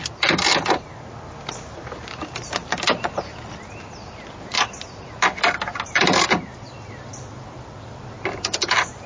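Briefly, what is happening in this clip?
A 3/8-inch-drive ratchet with a socket on an extension clicking in bursts of quick clicks as it runs the mirror's mounting nuts down snug.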